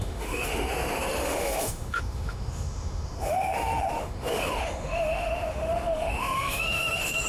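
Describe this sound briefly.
Electric motor and gear drivetrain of an MST CMX RC crawler whining as it crawls over dirt and rock. The pitch wavers with the throttle, and there are several sharp knocks along the way.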